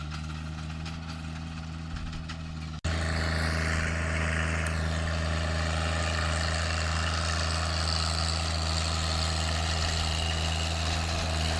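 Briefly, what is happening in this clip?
John Deere 1025R compact tractor's three-cylinder diesel running steadily under load while driving a rear rotary tiller through wet sod.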